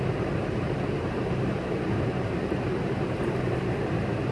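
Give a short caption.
Semi-truck diesel engine idling, a steady low drone that holds even throughout, heard from inside a truck cab.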